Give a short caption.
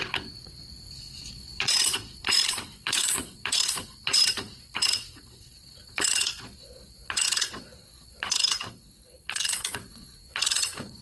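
Hand socket ratchet clicking as it tightens a threaded pipe adapter. A few light clicks come first.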